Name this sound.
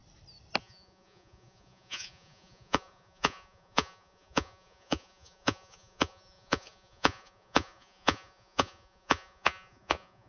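chainsaw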